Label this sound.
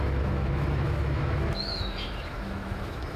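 hoe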